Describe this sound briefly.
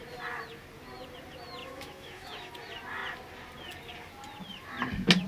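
Chickens clucking every so often, with short high bird chirps repeating throughout.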